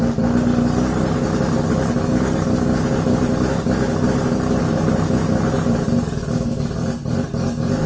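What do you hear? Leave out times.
Turbocharged 13B two-rotor rotary engine of a Toyota Starlet running on a hub dyno.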